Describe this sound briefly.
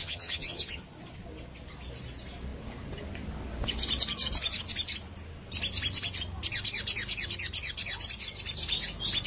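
Caged sogon, a sunbird, singing fast, high-pitched chattering trills in repeated bursts. Short phrases come first.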